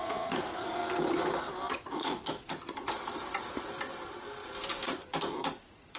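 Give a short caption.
Betamax VCR's front-loading mechanism taking in a cassette.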